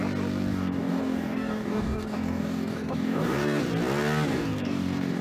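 Model aircraft's ASP 91FS four-stroke glow engine running at a steady idle, revved up and back down twice about three seconds in, then settling back to idle.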